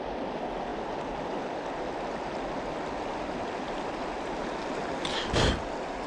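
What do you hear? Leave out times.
Shallow mountain river rushing steadily over rocks.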